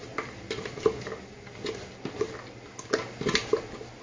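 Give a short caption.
Soft, scattered scrapes and light taps of a silicone spatula working thick, sticky bulgur-wheat kibe paste out of a plastic blender jar.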